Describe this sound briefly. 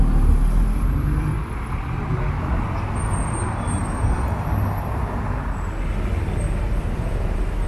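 Road traffic on a busy city avenue: cars and a motorcycle driving past, engines and tyres on the road, with voices of passers-by mixed in.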